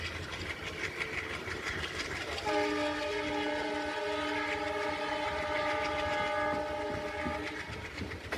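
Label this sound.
train horn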